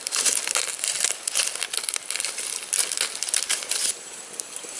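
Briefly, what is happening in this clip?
Small fire of dry twigs and sticks crackling.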